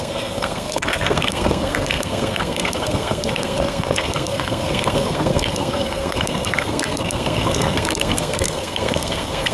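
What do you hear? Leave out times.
Cyclocross bike riding along a path, heard through a bike-mounted camera's microphone: wind noise and tyre rumble, with frequent small clicks and rattles from bumps in the path.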